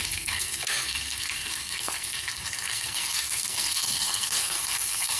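Oil sizzling steadily around chicken leg pieces shallow-frying in a frying pan, a continuous fine crackle with a couple of faint ticks.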